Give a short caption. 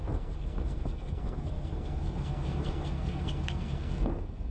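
AutoGyro MTOsport gyroplane's engine and pusher propeller running steadily with a low, even hum.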